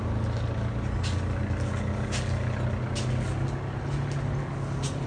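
Steady low hum of an engine running, its pitch stepping up slightly about four seconds in, with a few faint clicks over it.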